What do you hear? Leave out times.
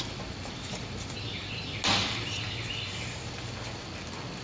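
Small clicks and taps as the rubber dust caps are worked off the slide pins of a BMW E46 rear brake caliper by a gloved hand.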